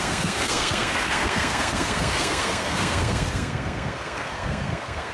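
Wind blowing over the microphone: a loud, uneven rushing and rumbling, with a brief brighter hiss about half a second in.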